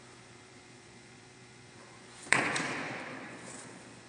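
A single sharp clash of broadsword blades about two and a half seconds in, ringing out and echoing for over a second in the hall.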